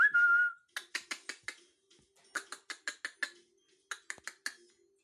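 African grey parrot giving a short whistle that rises and then holds its pitch, followed by several quick runs of sharp clicks.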